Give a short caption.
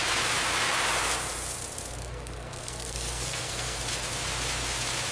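Shredded tire rubber granules pouring from a chute into a silo.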